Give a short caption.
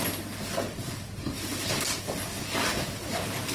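Stroller canopy fabric rustling and its thin plastic struts clicking and scraping as they are slid into the fabric channels, in irregular small handling noises.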